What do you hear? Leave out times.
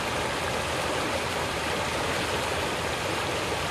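Shallow river running fast over a stony bed, a steady rush of water through riffles.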